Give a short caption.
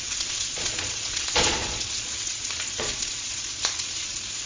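Rava-coated king fish steak frying in hot coconut oil in a non-stick pan.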